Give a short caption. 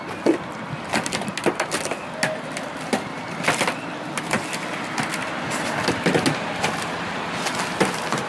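Kinetic sculpture's turning mechanism of metal rings, gears and balls inside a clear sphere, giving irregular clicks and knocks, some with a short ring, over a steady background noise.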